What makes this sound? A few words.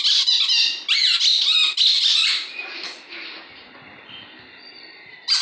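squeaky toy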